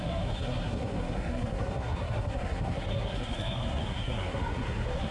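Yamaha R15M motorcycle's single-cylinder engine running at a steady pace while riding, under a dense, even low rumble.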